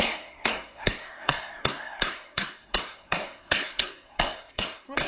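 A child banging a metal spoon down again and again, about three sharp strikes a second, each with a short ring. The strikes stop shortly before the end.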